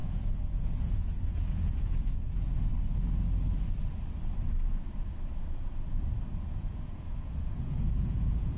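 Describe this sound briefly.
Golden Dragon coach bus heard from inside the passenger cabin while under way: a steady low rumble of engine and road noise.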